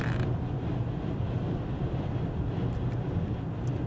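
Steady low rumble inside a car's cabin, road and engine noise mixed with strong gusting wind buffeting the car. A brief rustle of a hand handling the camera about the first half second.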